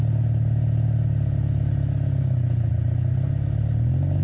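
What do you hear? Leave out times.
Subaru WRX STI's turbocharged flat-four running loud through an Invidia aftermarket exhaust with its silencer inserts still fitted, idling between blips of the throttle.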